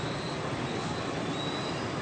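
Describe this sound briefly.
Dense intersection traffic: a steady din of many motor scooter engines, with a city bus passing through.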